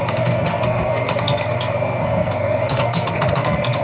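Computer keyboard typing: faint runs of quick, light key clicks, pausing briefly about halfway through.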